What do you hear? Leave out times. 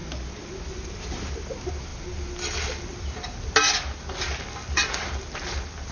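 Metal spatula scraping and stirring dried red chillies and coriander seeds around a wide kadai as they roast in a little oil, with a light sizzle underneath. The scrapes come irregularly.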